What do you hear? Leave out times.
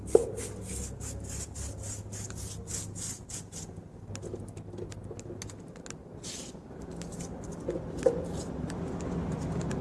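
Paintbrush scrubbing over a painted surface in quick repeated scratchy strokes.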